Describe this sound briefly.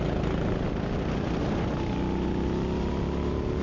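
Racing kart engine heard onboard, its pitch repeatedly rising as it revs up and falling away as it slows, over a constant noisy rush.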